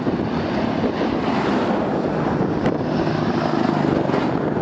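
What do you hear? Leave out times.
Wind buffeting the microphone of a moving bicycle, with a heavy truck driving past in the other direction.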